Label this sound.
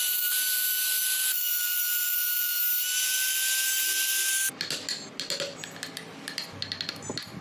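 router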